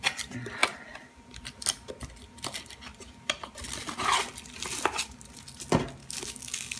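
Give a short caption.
Cardboard box flaps being pried open and handled, with scrapes, rustles and small clicks.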